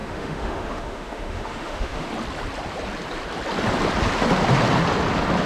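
Sea surf washing against the rocks, with a wave surging in about three and a half seconds in and louder after that.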